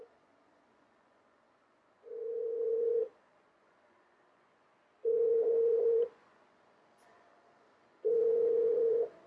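Telephone ringback tone of an outgoing call, played through the car audio system's speaker: four steady one-second beeps about three seconds apart, the first quieter than the rest.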